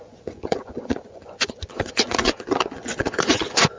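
Cardboard retail box being opened by hand: a run of small scratches, taps and rustles as the flap is picked at and pulled open, with a few sharper clicks around the middle and near the end.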